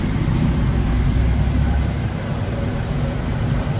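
A steady low rumble of background noise, a little stronger about one to two seconds in.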